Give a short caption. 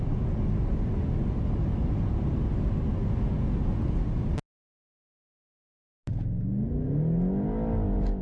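Audi RS7's twin-turbo V8 at full throttle from a launch-control start, heard from inside the car, its note rising steadily through the gears.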